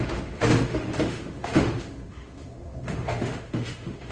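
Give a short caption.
Heavy subwoofer cabinet with line-array speakers stacked on top, pushed and sliding across a concrete floor.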